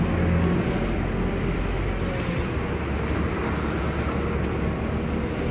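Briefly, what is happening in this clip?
Cabin noise of a Scania K280UB city bus running on compressed natural gas, under way: a steady drone of engine and road noise, with a faint whine that rises and falls.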